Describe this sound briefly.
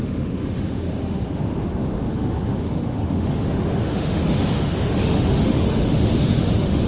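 Big ocean surf breaking on the beach in a steady loud wash, with wind buffeting the microphone.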